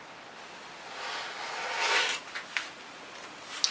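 A wide card dragged through wet acrylic paint across a canvas: a soft scraping swish that starts about a second in, swells for about a second and stops, followed by a few light clicks near the end.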